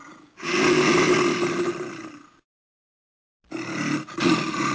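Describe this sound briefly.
Bear roaring.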